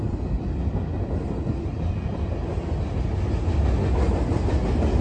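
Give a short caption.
Freight train hopper cars rolling past close by: a steady rumble of steel wheels on rail.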